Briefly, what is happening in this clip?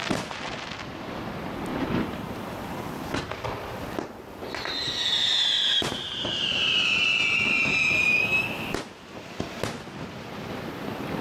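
Aerial fireworks display.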